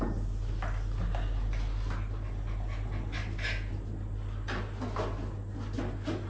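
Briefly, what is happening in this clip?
Short animal sounds among scattered light clicks and knocks, over a steady low hum.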